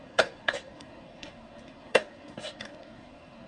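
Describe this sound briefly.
Sharp irregular clicks and knocks of a knife working pieces of giant river prawn on a round wooden chopping block, about a dozen in all, several coming in quick pairs.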